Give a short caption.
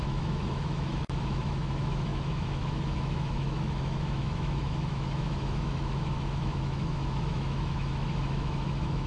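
Helicopter running steadily: a loud, unchanging deep drone with a thin steady whine above it.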